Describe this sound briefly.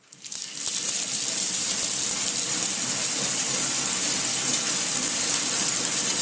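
Bicycle wheel, chain and DC motors spun up by hand-cranking the pedals, running as a homemade generator.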